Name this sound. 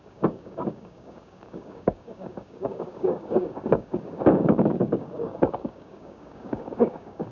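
fistfight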